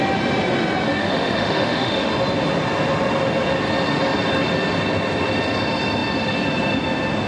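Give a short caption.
Trenitalia Frecciarossa 1000 electric high-speed train rolling slowly past the platform: a steady rumble of wheels on rail with several high whining tones held over it.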